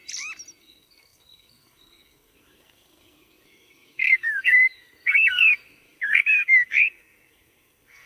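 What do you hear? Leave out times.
Eurasian blackbird singing.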